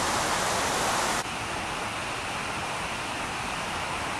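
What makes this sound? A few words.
river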